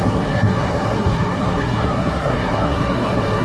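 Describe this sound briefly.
Interior of a JR Yokohama Line electric commuter train running along the track: a steady rolling rumble of wheels on rail with a steady whine over it, heard from inside the carriage.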